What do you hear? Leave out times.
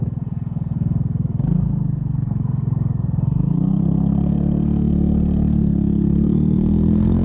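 The single-cylinder four-stroke GY6 150cc engine of a 2007 JonWay scooter, its exhaust made louder with washers, idling steadily.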